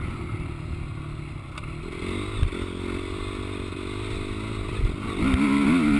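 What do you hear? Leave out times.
Motocross dirt bike engine revving up and falling off again and again as it is ridden around a dirt track, with a few sharp knocks.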